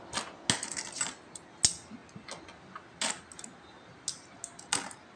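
Coins clicking against one another as they are picked up, counted and stacked in the hand: short, sharp clinks at an irregular pace, a few every second or two.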